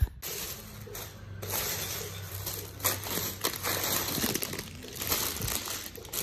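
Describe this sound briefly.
Thin plastic shopping bags rustling and crinkling as a hand rummages through groceries inside them, with small knocks and clicks scattered through.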